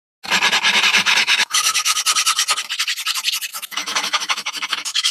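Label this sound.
hammer head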